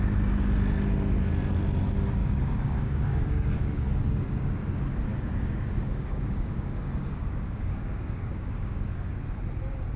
Walking through the park from the corner, Traffic Sound, Walking towards the north direction